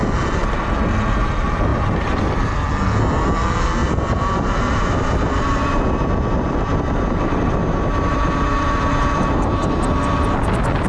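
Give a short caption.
Wind buffeting the camera microphone while riding a Talaria Sting electric motorbike.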